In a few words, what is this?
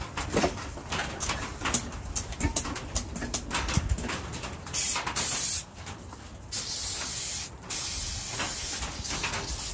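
ratchet strap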